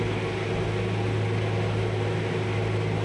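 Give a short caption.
A steady low mechanical hum, as of a running electric appliance motor, unchanging throughout.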